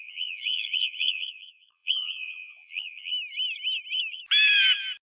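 Bald eagle calling: two runs of quick, high, falling piping notes, about five a second, then one short, louder harsh call about four and a half seconds in.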